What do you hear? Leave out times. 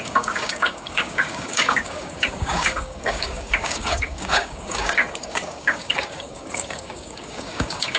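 Crushed tomatoes being rubbed by hand through a sieve in a wooden frame, straining the juice from the seeds and skins for tomato paste. The pulp squelches against the mesh in irregular wet crackles, and juice drips into the tub below.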